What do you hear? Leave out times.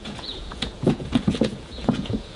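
Weimaraner and Pomeranian puppies playing: scattered taps and clicks of paws and claws on concrete and a hard plastic slide.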